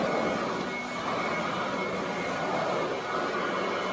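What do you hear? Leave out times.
Royal commercial upright vacuum cleaner running on carpet: a steady motor whine and rush of suction that swells and eases a little as it is pushed back and forth.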